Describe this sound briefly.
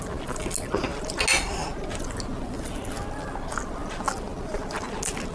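Close-miked eating.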